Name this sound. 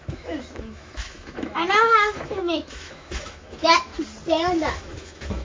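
footsteps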